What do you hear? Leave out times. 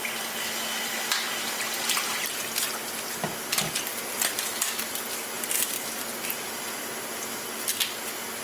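Tap water running into a stainless steel bowl in a steel sink while hands scrub parboiled pork backbones, with scattered clicks and knocks of bone against the bowl.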